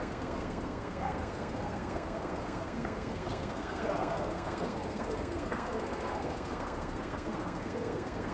mannheim main station, pedestrian underpass
recorded june 28th, 2008, around 10 p. m.
project: "hasenbrot - a private sound diary"
Mannheim, Germany